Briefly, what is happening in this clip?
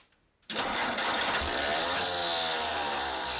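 1952 Willys M38A1 Jeep's F-head four-cylinder engine cranked by its starter in four separate attempts, on a jump pack with ether sprayed in, just after a carburetor rebuild. Each crank starts abruptly and trails off into uneven, choppy pulses without the engine settling into a steady idle.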